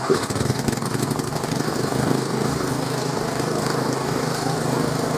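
1990 Briggs & Stratton 3.5 hp single-cylinder four-stroke lawn mower engine pull-started, catching right away and then running steadily. It is being left to run until its tank is dry, burning off the last of the fuel before storage.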